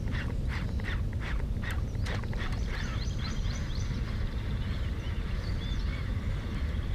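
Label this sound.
duck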